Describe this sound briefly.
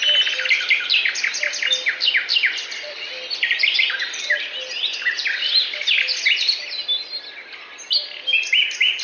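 Songbirds chirping and singing without a break, many short calls and quick trills overlapping.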